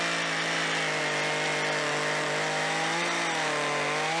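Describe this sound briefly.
Two-stroke chainsaw running at high throttle while cutting into a squared log, its engine pitch wavering and dipping as the bar loads in the wood.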